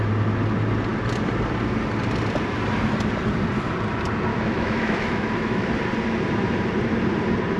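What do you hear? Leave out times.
A car being driven, heard from inside the cabin: steady engine and road noise.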